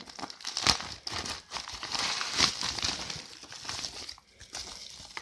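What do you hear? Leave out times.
Plastic packaging crinkling and rustling as a parcel is opened by hand: a plastic mailer.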